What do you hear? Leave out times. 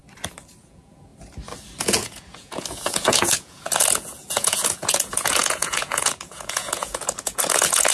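Thin clear plastic wrapper crinkling and tearing as a roll of masking tape is unwrapped by hand.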